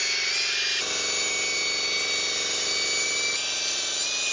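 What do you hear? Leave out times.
Handheld rotary power tool deburring the machined edges of an engine block: a steady high-pitched whine over a scraping hiss. It comes in a run of short clips that cut abruptly from one to the next.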